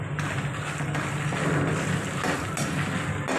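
Hot oil sizzling in a steel kadhai as a perforated metal ladle stirs a chivda tempering of peanuts, dal and coconut slices. Three sharp clinks of the ladle against the pan come near the end.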